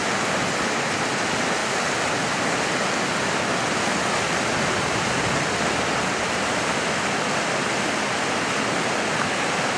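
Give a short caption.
River water rushing steadily over rocks: an even, unbroken rush of water.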